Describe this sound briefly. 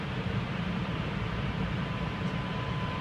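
Kanazawa Seaside Line rubber-tyred automated guideway train running along its guideway, heard from inside the car: a steady rumble and hiss of running noise.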